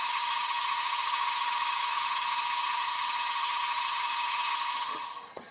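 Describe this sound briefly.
Metal lathe turning brass stock, a steady high whine over the hiss of the cut.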